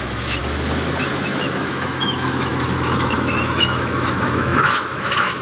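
Komatsu crawler bulldozer's diesel engine running steadily as it pushes rocky soil, with a few short knocks and clatters of rock.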